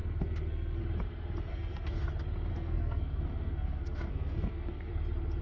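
Four-wheel drive rolling slowly down a rough dirt track: a steady low engine and tyre rumble, with scattered light knocks and rattles as it goes over the bumps.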